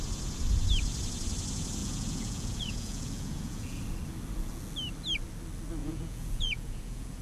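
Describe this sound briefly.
Chicks peeping: about a dozen short, high, falling peeps, scattered singly and in quick pairs.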